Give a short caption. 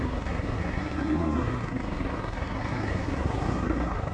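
Suzuki motocross bike engine running hard while riding, its pitch rising and falling over and over with the throttle.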